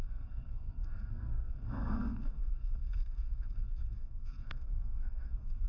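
Mountain bike descending a dirt forest singletrack: a steady low rumble of wind and tyres on the trail, with scattered rattles and clicks from the bike.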